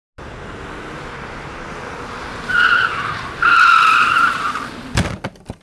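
Car engine running, then tyres screeching twice, the second screech longer and louder, cut off by one sharp thud and a few smaller knocks.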